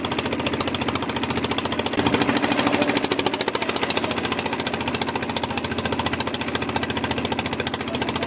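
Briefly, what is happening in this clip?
A steady, rapid mechanical rattle like a running engine.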